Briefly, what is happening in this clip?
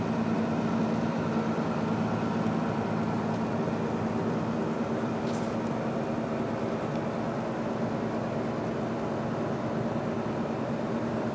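Steady mechanical hum made of several fixed tones, unchanged throughout.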